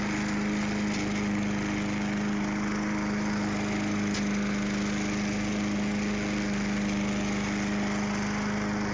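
MTD Lawn Chief push mower's 3.75 hp Tecumseh engine running steadily and loudly at full speed as the mower is pushed over dry leaves. It runs smoothly with no sputter after being primed.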